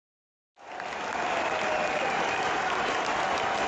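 Silence for about the first second, then a baseball stadium crowd applauding and chattering at a steady level, with scattered individual claps.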